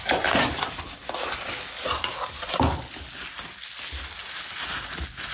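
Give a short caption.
White tissue-paper packing being crumpled and pulled apart while a small glass teacup is unwrapped from a cardboard box. A few light handling clicks come first.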